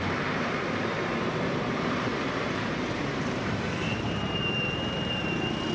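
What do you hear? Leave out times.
Street traffic: a motor tricycle, cars and a bus driving past, with horn toots and voices.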